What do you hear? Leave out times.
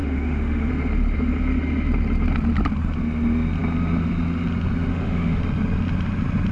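Polaris quad's engine running under way, its pitch shifting up and down with the throttle.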